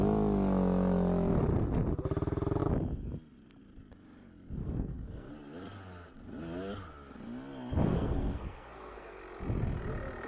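Enduro dirt bike engine revving hard as the bike is pushed up a steep trail climb, its pitch rising and falling. About two and a half seconds in it drops away, leaving quieter, intermittent revving from the bikes, which grows louder again near the end.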